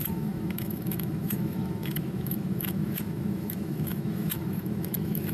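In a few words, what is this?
terminal cleaning tool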